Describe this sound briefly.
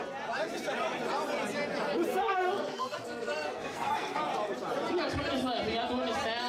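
Crowd chatter: many people talking over one another at once, no single voice standing out.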